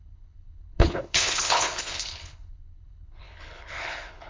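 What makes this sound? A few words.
crash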